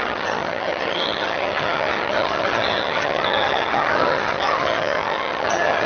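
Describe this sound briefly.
Several basketballs bouncing on a hardwood gym floor during warm-up shooting, over steady crowd chatter, with a few short high sneaker squeaks.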